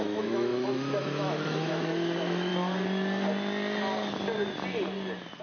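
Vintage single-seater racing car's engine revving, its pitch climbing steadily over about three seconds and then holding. The sound cuts off abruptly just before the end.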